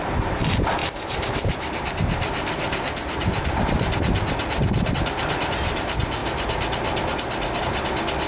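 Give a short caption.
A power tool runs steadily as the steel edges of a knife's handle are smoothed off.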